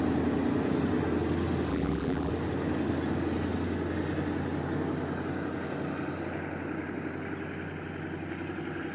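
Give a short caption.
Diesel-hauled passenger train rolling slowly past, the locomotive's engine running with a low hum and a high whine that rises slowly in pitch.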